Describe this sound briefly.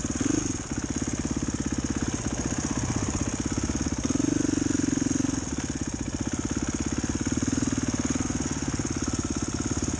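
Dirt bike engine idling, with a few brief swells in engine note.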